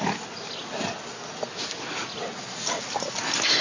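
A golden retriever–basset hound mix sniffing and snuffling at the grass, a string of short, irregular nose sounds with the loudest near the end.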